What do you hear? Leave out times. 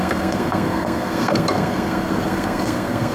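A few small sharp clicks and taps as a cable connector is plugged into a smartphone and the phone is handled in its clip-type holder.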